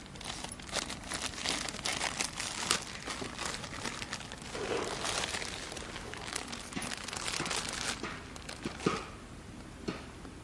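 Plastic bread bags crinkling and rustling in irregular bursts as packets of sliced bread are opened and the slices tipped out.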